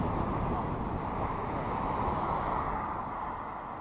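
Steady rush of wind and road noise on a bicycle-mounted camera's microphone while riding, with a car passing alongside; it eases off near the end as the bike slows towards the lights.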